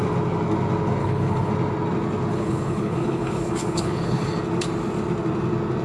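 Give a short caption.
Prestinox 680 Auto slide projector switched on.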